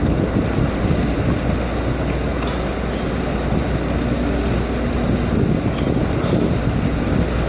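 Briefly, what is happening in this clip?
New York City subway train on the track beside the platform, a steady low rumble with a faint hum that comes and goes.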